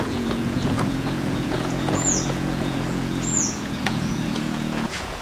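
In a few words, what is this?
bird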